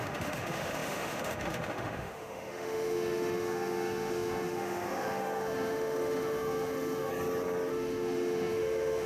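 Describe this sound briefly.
Yamaha 150 hp V6 two-stroke outboard (OX66 Saltwater Series) running steadily at high speed, about 5,200 rpm.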